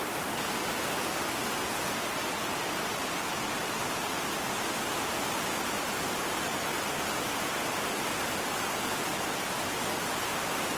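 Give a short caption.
Large whitewater rapid churning through breaking waves and a hole: a loud, steady rushing of water without a break.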